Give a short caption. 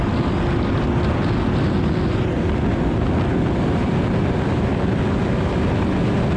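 Onboard sound of a historic single-seater racing car at race speed: continuous engine noise mixed with wind buffeting on the microphone, the engine note rising and falling with throttle and gears.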